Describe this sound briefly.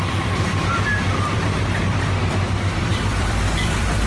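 Meat cleaver chopping roast chicken on a thick wooden chopping block.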